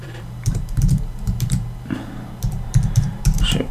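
Computer keyboard typing: a run of irregular keystrokes as a word is typed.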